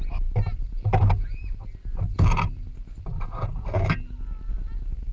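Wind and handling noise on a GoPro's microphone as it is moved over an osprey nest: a steady low rumble broken by several sharp knocks and bumps.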